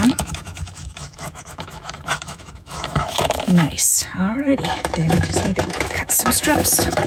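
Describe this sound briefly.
Double-sided tape being pulled off its roll, torn and pressed onto paper by hand, with paper rustling and scraping on a cutting mat.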